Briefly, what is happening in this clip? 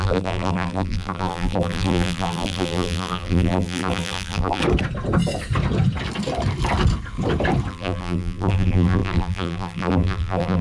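Knocks and clatter of a small pot and its lid handled over a portable gas stove, with hot water poured into a mug.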